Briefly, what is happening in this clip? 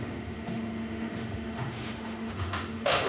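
Kitchen handling noises over a steady low hum.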